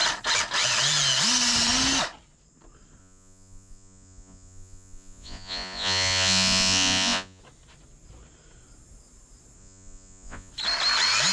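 Electric drill boring small fastening holes through a plastic panel: three bursts of a couple of seconds each, the motor rising in pitch as it spins up each time, with a few quick trigger blips just before the first.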